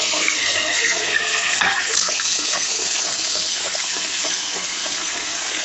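Chicken pieces frying in hot oil in a pan, a steady sizzle, with a single click about one and a half seconds in.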